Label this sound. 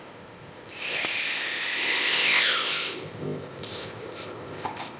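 power drill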